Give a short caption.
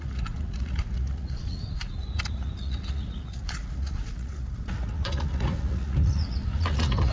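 Sharp clicks and knocks of hands working the latches and opening the hinged door of a metal electrical enclosure.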